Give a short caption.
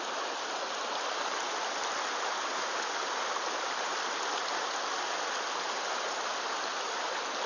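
A shallow river running fast over a rocky riffle, a steady rush of water.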